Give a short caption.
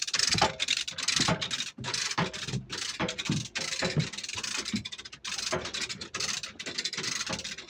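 Two lever chain hoists being ratcheted by hand: rapid, irregular ratchet-pawl clicking and chain rattle throughout as they pull a heavy alternator along steel rails.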